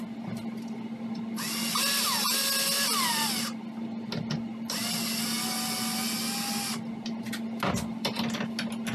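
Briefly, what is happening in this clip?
Workshop work sounds: sharp knocks and clicks of tools and parts being handled and clamped, over a low steady hum.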